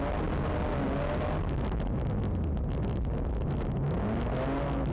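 Car engine and road noise heard from inside the cabin, loud and overloaded, with the engine note rising and falling as it speeds up and eases off on snowy gravel road.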